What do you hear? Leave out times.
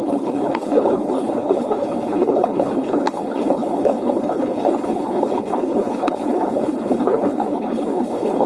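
Steady, muffled bubbling rush of water around the FiFish V6 underwater drone, picked up by the drone's own camera as it climbs, with a few faint clicks.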